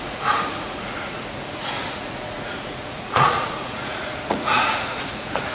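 A man breathing hard during exercise: short, forceful exhales every second or two, the loudest about three and a half seconds in.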